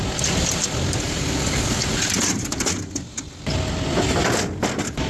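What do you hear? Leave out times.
A heavy truck's engine running, with wind rushing on the microphone.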